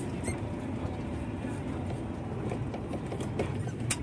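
Scania truck running steadily in the cab while driving over a rough, rutted dirt track, with a few sharp rattles and knocks from the cab. The loudest knock comes near the end.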